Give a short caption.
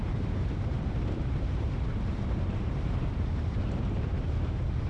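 Steady wind noise buffeting an action camera's microphone on a moving motorcycle, with the motorcycle's running and road noise underneath.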